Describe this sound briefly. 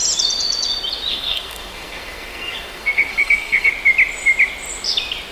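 Several songbirds singing, a varied mix of short whistled phrases and rapid trills coming one after another, over a faint steady hiss.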